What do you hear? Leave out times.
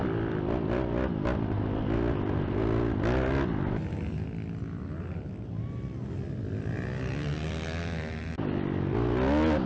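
YCF pit bike's single-cylinder four-stroke engine revving up and down as the rider works the throttle on a dirt track.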